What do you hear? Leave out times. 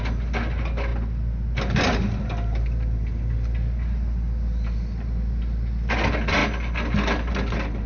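Excavator engine running with a steady low drone while its grapple handles logs, with repeated bursts of wooden knocking and clattering as logs are gripped and set down.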